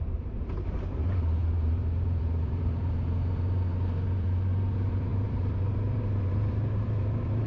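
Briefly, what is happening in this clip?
Voge 525 DSX motorcycle's parallel-twin engine running at a steady city-riding pace, heard from the rider's position.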